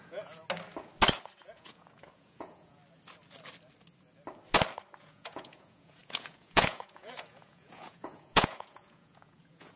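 Four single handgun shots, each a sharp, loud crack. The first comes about a second in; the other three follow near the middle and later, about two seconds apart.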